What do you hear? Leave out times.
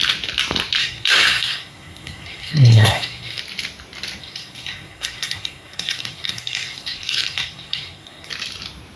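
Plastic wrapping being handled and crinkled in bursts.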